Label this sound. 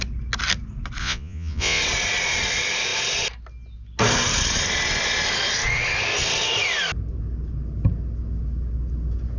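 drill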